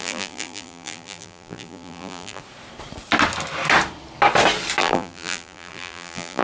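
Freshly baked scones being lifted by hand off a baking tray and set down on a wire cooling rack: a string of soft scrapes and light clicks against the rack and tray, busiest about halfway through, with one more near the end.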